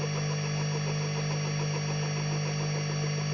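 Milling machine running with an end mill taking a slow conventional-milling pass along a small metal casting: a steady hum with a fast, even pulsing over it.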